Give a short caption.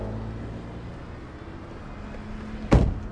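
Car door unlatching with a sharp click.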